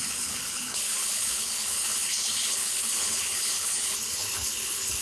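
Shower running: water spraying steadily from a handheld shower head and splashing in a shower stall, with one short click about a second in.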